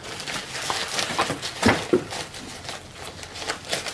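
Paper and packaging rustling and crinkling as they are handled, with a few sharper ticks and taps, the loudest about two seconds in.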